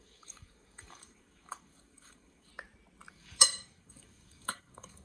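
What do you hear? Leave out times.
Scattered clinks and light knocks of a metal spoon and ceramic dishes being handled.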